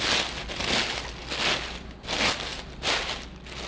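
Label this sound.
tissue paper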